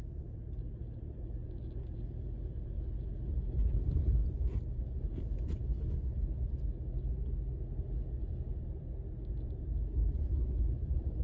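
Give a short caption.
Vehicle cabin rumble while driving off-road over desert sand.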